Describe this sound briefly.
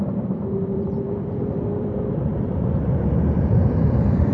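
Airbus Beluga XL's Rolls-Royce Trent 700 turbofans on the landing rollout just after touchdown.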